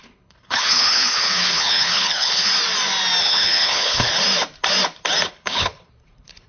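Electric drill running into a small wooden block for about four seconds, its whine wavering in pitch under load, then four short trigger pulls in quick succession.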